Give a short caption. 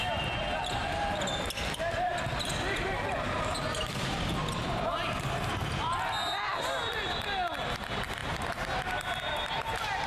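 Busy volleyball tournament hall ambience: many voices and shouts echoing across the courts, volleyballs being struck and bouncing, and short high referee whistle blasts several times.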